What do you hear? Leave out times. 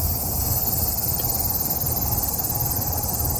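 Steady, high-pitched chorus of insects, a continuous shrill drone.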